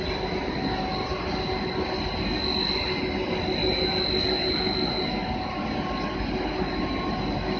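PET sheet extrusion line running: a steady machine drone with a constant high-pitched whine over it.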